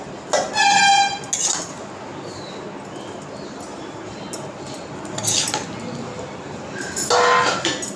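A spatula clatters and scrapes in a kadhai and against a steel serving plate as the cooked shrimp curry is dished out. About half a second in, a struck steel plate rings briefly. Further knocks follow, the loudest about seven seconds in.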